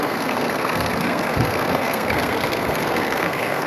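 Heavy rain pouring steadily in strong wind, with a few low thuds.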